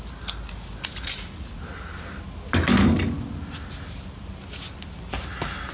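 Metal parts of an AMMCO brake lathe's disk feed gearbox being handled: light clicks and clinks, and one loud metallic clank about two and a half seconds in that rings briefly.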